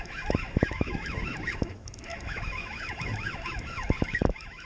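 Spinning reel being cranked to bring in a hooked fish: a whirring, warbling whine from the reel's gears that rises and falls with the turning handle. There are a few low thumps, about half a second in and again near the end.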